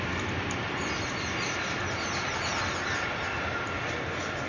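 Motorcycle engine idling steadily, with birds chirping high above it.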